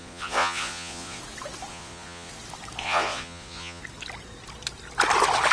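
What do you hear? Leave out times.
Water splashing and trickling in irregular bursts.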